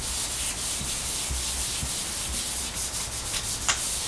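A handheld whiteboard eraser rubbing across a whiteboard, wiping off dry-erase marker writing with a steady, soft scrubbing sound. A short, sharper sound comes just before the end.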